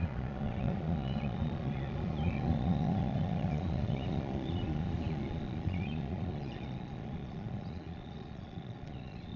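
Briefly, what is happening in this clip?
Outdoor field ambience.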